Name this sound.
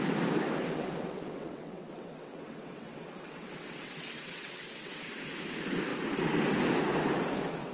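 waves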